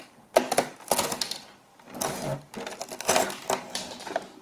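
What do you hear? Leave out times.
Pretzel sticks snapping and crunching under the plastic wheels of a toy ambulance rolled back and forth over them, an irregular run of sharp cracks and crackles that comes in bursts as the wheels pass.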